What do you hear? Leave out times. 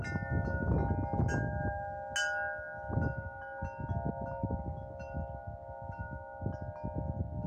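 Wind chimes rung by gusts of wind.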